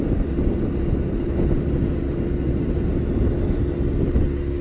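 Motorcycle engine running steadily at cruising speed, with wind noise rumbling heavily over the microphone.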